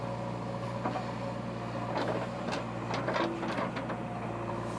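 JCB backhoe loader's diesel engine running steadily as the backhoe digs soil, with scattered knocks and scrapes from the bucket and clods, thickest in the middle.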